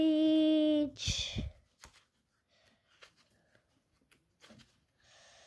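A long, drawn-out spoken word, then faint rustling and soft ticks of paper pages being leafed through by hand in a thick book.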